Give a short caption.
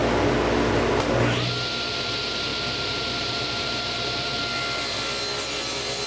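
Table saw ripping a wide wooden board along the fence: the steady noise of the spinning blade cutting wood.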